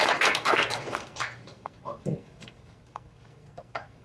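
Audience applause dying away over the first second and a half, followed by a few isolated claps.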